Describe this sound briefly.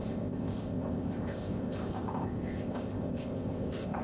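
Steady low motor hum with scattered light clicks and knocks, as of kitchen items being handled.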